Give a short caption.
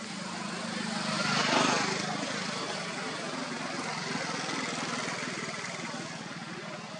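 A motor vehicle's engine passing by.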